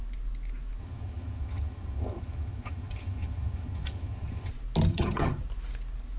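Small metal clicks and ticks of jewelry pliers handling wire as a wire loop is wrapped closed around itself, with a louder clack about five seconds in. A faint steady hum runs underneath.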